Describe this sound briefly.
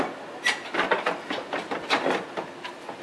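Plastic truck grille being pressed and seated into the front end by hand, making a run of irregular sharp clicks and taps.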